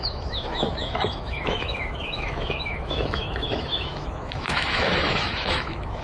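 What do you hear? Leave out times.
Small birds chirping over and over in short high calls.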